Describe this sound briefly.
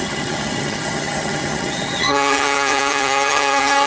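CC 206 diesel-electric locomotive idling with a steady hum while standing at the platform.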